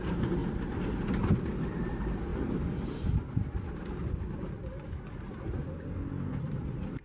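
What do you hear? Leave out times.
A flock of domestic pigeons cooing, with wings flapping as birds come down to land, and a few short sharp knocks among them.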